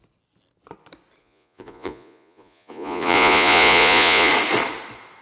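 A few light knocks as the lid is pressed onto a countertop blender jar. About two and a half seconds in, the blender starts, running loud with a steady whine as it purées strawberries, yogurt and crushed ice for about two seconds, then winds down near the end.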